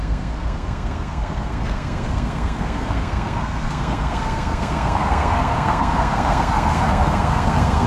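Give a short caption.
Urban traffic on a wet road.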